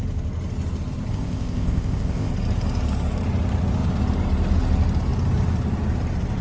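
Outboard motor running steadily at low speed: a continuous low engine hum that swells a little partway through.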